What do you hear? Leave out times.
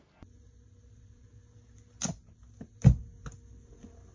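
A person laughing and shouting "stop it".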